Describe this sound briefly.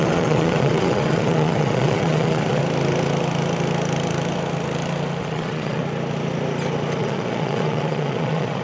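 Gas snowblower engine running steadily while it clears and throws snow, loud and close.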